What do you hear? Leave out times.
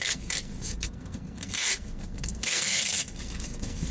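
Packing tape pulled off a handheld tape dispenser and pressed down onto a cardboard box.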